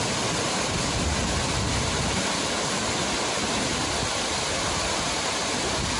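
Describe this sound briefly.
Waterfall rushing.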